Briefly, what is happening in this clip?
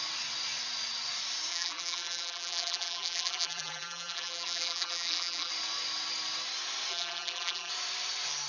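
Electric angle grinder running continuously with an abrasive disc pressed against saw-blade steel, grinding off rust. The motor's whine dips in pitch and recovers several times.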